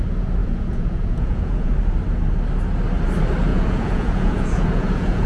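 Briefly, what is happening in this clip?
Wind rumbling across the microphone on the open deck of a ferry, steady and low.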